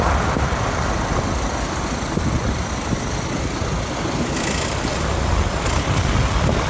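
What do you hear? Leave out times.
Wind buffeting the microphone.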